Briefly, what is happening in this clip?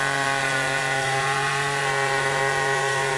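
Stihl 070 two-stroke chainsaw at full throttle under load, ripping a log lengthwise along the grain; its note stays steady with small dips.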